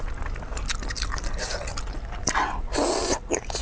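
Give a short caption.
Close-miked wet chewing and biting of saucy meat, with many small lip smacks and mouth clicks.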